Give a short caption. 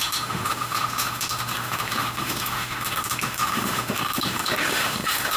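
A thin stream of water from a homemade sink fountain trickles and splashes steadily into the basin as a constant patter of small drips.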